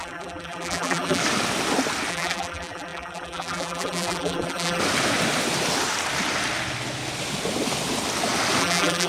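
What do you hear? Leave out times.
Small waves washing up and draining back over a pebble beach.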